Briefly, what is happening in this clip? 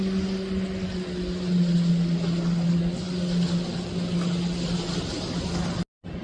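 Speedboat engines droning steadily under the rush of water as boats run at speed through choppy water.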